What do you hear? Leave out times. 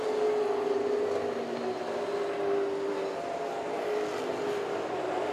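Several race car engines running together as a pack laps a short oval track: a steady, loud drone that wavers a little in pitch.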